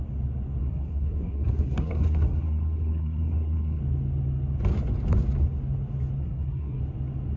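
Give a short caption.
Steady low rumble of a car driving, with engine and road drone heard from inside the cabin. Four brief rushing swells break through along the way.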